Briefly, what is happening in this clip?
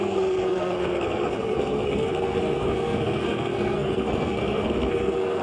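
Historic Formula One car engine running at a fast idle.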